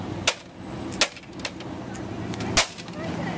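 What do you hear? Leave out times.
Metal pipe striking a plastic desktop printer again and again.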